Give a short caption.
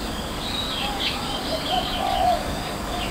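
Several birds calling at once.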